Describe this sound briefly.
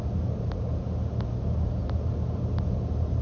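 Daewoo BH120F coach's diesel engine and road noise heard from inside the driver's cab while cruising: a steady low drone.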